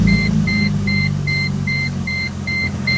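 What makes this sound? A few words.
car engine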